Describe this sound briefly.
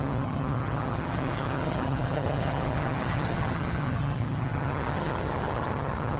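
GO Transit bilevel commuter train rolling in past the platform, cab car leading. A steady engine hum comes first.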